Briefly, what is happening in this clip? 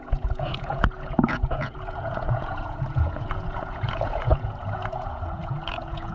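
Muffled underwater sound from a camera held beneath the surface while snorkeling.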